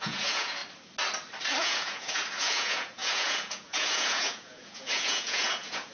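A banana being peeled by hand: a series of short rustling tears as strips of the skin are pulled down.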